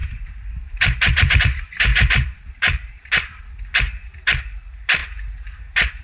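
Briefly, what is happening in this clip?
Airsoft Scorpion EVO electric gun firing: a rapid full-auto burst, two short bursts.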